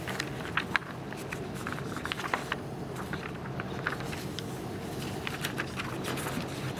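Large-hall room tone with many small scattered clicks, taps and rustles from a seated audience handling phones and things on the tables.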